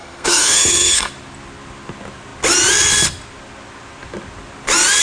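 Cordless drill/driver backing Phillips head screws out of a polycarbonate lightbar dome in three short runs, each under a second, with the motor's whine rising as it spins up.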